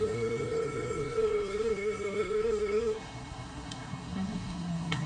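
Viking VK40 metal detector in its non-motion mode giving a steady continuous tone as it detects a soda-drink can held behind a stone wall. The tone cuts off about three seconds in, when the can is lifted away, and a fainter, lower tone follows near the end.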